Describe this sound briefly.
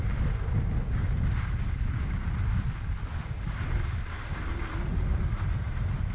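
Steady wind buffeting the helmet-mounted GoPro 8's microphone during a downhill ski run, with the continuous hiss of skis sliding over snow beneath it.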